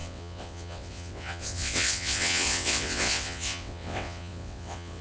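Packaging crinkling as it is unwrapped by hand, busiest from about two to three and a half seconds in.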